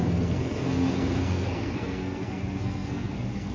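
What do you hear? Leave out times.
Vintage 'Red Rattler' electric train, set F1, running past close by: a steady low hum of its motors and wheels on the rails.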